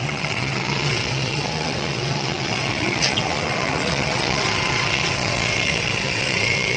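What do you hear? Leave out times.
Street traffic with motorcycle engines running and passing by, swelling louder several times as vehicles go past.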